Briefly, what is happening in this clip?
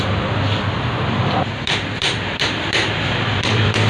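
Hammer tapping a ball bearing onto a freshly turned steel shaft.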